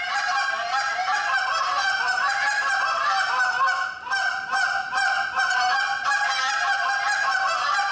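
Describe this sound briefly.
Goose call blown by a contest caller.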